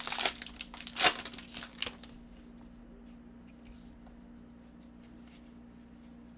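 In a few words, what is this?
card pack wrapper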